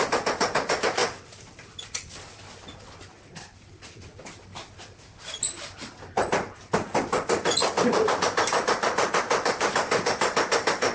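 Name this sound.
caulking gun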